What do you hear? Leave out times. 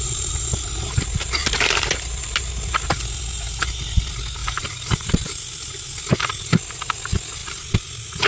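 Scattered light clicks and taps of small tools and parts being handled at a workbench, a dozen or so at uneven intervals.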